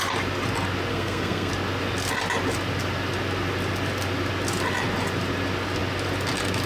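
Braided expandable cable sleeving being bunched and pushed along over ribbon cables by hand: four brief scratchy rustles spread through, over a low steady hum.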